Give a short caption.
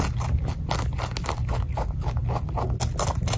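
Rabbit chewing lettuce.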